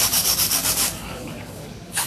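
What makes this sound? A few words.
nail file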